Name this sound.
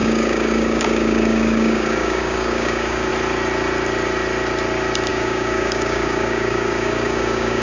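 log splitter engine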